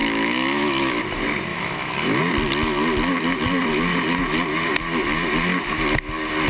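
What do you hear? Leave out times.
Kawasaki KFX450R quad's single-cylinder four-stroke engine at race pace, revving up and falling back again and again as the rider works the throttle and gears.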